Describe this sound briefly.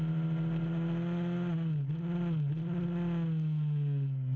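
125 cc supermoto pit bike's single-cylinder four-stroke engine at full racing revs. It climbs through the gears with a sudden drop in pitch at each upshift, falls away when braking into the corners and rises again on the way out.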